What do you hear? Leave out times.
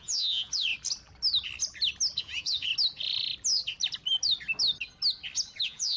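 A small songbird singing loud, rapid strings of sharp chirps and trills, in three long runs broken by two pauses.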